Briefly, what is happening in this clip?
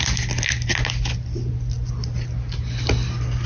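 Crinkly wrapper of a trading card pack being torn open and crumpled, in scattered bursts of crackling, over a steady low hum.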